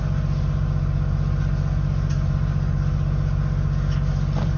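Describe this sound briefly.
Kohler diesel generator running with a steady hum.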